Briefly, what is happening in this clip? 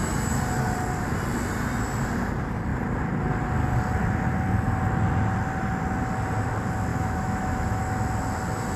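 Blade 180 CFX electric RC helicopter in flight: a steady high whine from its motor and rotors that swells and eases in loudness.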